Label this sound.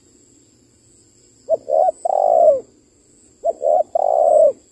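dove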